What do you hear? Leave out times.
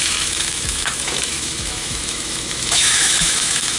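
Trout fillets sizzling in hot olive oil and garlic in a nonstick frying pan, with a few clicks of a spatula against the pan.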